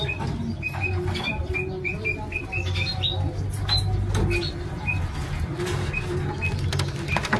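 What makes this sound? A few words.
dove chicks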